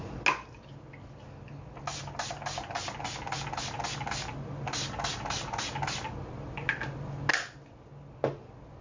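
Urban Decay De-Slick setting spray misted from its pump bottle: a fast run of short hissing sprays, about four a second for some four seconds, with a few single sprays before and after.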